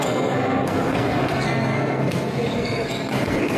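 Badminton rally: several sharp cracks of rackets striking the shuttlecock a second or more apart, over the background noise of an indoor sports hall.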